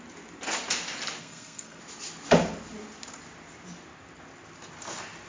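Handling knocks and scrapes, with one sharp thump about two seconds in, as the back of the refrigerator is handled and filmed; no steady compressor hum stands out.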